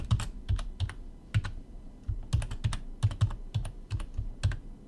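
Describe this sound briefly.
Typing on a computer keyboard: a fast, irregular run of key clicks as a password is entered.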